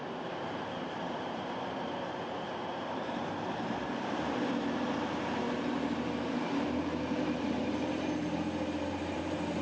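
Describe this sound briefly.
A Class 185 Desiro diesel multiple unit's Cummins diesel engines running under power as it pulls away.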